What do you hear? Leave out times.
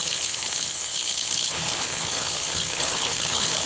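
TIG welding torch arc on aluminium, a steady hum.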